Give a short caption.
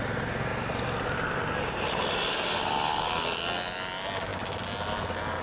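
A procession of small two-stroke mopeds riding past one after another, their engines buzzing in overlapping tones that rise and fall in pitch as each goes by.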